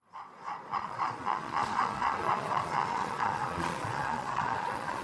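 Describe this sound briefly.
HO scale model steam locomotive running along the track.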